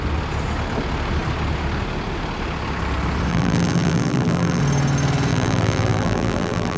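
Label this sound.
excavator engine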